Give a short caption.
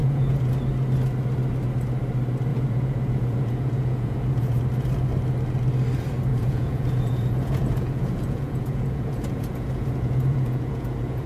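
A car's engine and road noise heard inside the cabin while driving slowly. It makes a steady low drone.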